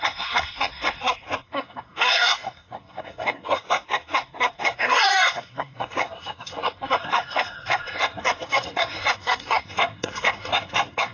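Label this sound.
chicken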